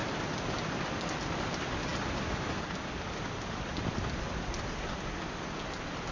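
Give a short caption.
Steady rain falling hard, an even hiss and patter with many sharp individual drop hits scattered through it.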